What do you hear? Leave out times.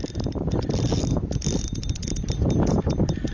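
Shimano Stradic spinning reel cranked in repeated bursts with short pauses, a mechanical whir, as a lure is retrieved.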